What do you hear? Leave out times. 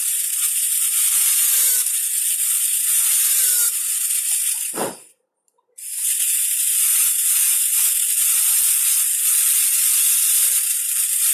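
High-speed dental handpiece running a cylindrical bur against a typodont tooth's proximal surface, giving a loud steady hiss-whine.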